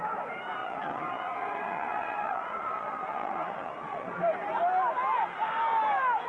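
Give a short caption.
High school football crowd.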